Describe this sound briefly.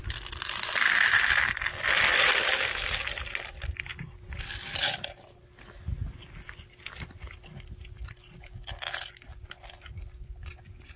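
A hungry stray calico cat meows over and over, about nine calls, some short and some long and drawn out, begging for food.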